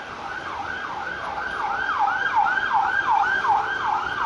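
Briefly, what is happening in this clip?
Emergency vehicle siren in street traffic.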